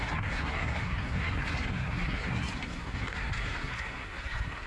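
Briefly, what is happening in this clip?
Mountain bike riding down a rough, rocky trail: wind buffeting the microphone in a steady low rumble, with the tyres and bike rattling over rocks and roots in a constant run of clicks and knocks.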